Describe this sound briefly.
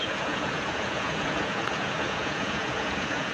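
Muddy water splashing and rushing without a break as it is scooped and thrown by hand in shallow floodwater.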